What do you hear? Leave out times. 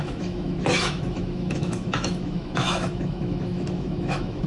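Metal spoon and fork scraping and clinking against a wooden plate while eating.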